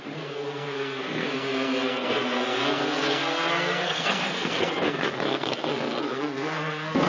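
Hyundai i20 R5 rally car's turbocharged four-cylinder engine at competition speed, its note repeatedly rising and falling through gear changes and lifts, with a run of sharp cracks around the middle. Near the end the sound cuts abruptly to another, louder car engine.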